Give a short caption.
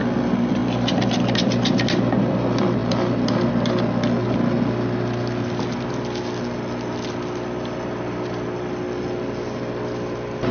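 Dental lab vibrator humming steadily while a bowl of freshly mixed dental stone is held on it, its buzz shaking the stone.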